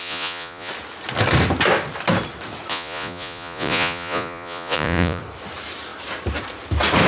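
Household thuds and knocks: a door closing hard, the loudest thud a little over four and a half seconds in, with a cluster of three thuds about one and a half seconds in. Heavy footsteps thump on wooden stairs near the end.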